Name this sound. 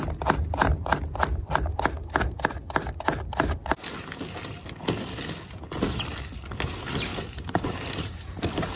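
knife chopping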